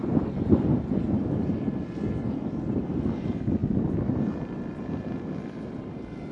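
Outdoor rumble of wind buffeting the microphone: a loud, uneven low noise that eases slightly toward the end.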